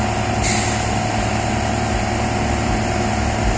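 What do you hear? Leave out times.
An engine running steadily with a constant hum.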